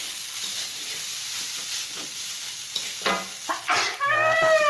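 Fried rice sizzling in a metal wok as a wooden-handled spatula stirs and scrapes it over a gas flame. A person's drawn-out voice rises over it in the last second and a half.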